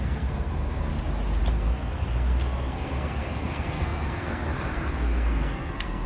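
Road traffic along a waterfront street, with wind buffeting the microphone as an uneven low rumble. A car's hiss swells and fades about halfway through.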